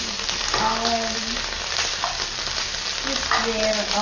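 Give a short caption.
Chopped vegetables sizzling quietly in a nonstick frying pan as they are stirred, with the spatula clicking against the pan a few times. A child hums a few notes now and then.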